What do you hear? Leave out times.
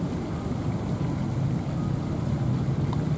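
A steady, low, engine-like drone with a slowly wavering hum, as from a motor vehicle running.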